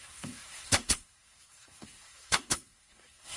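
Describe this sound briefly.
Pneumatic nail gun firing nails into a wooden frame.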